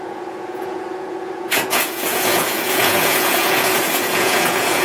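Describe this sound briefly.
Electric arc welding.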